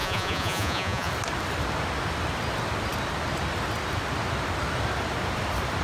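Steady outdoor forest background with a short quick run of bird chirps at the start. Two sharp clicks come a little over a second in, about a quarter of a second apart.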